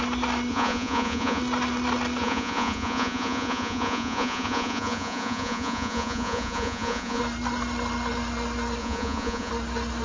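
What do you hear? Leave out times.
Sujata mixer grinder's motor running steadily at full speed, blending a liquid mango, coconut and dry-fruit drink in its jar, with a constant hum.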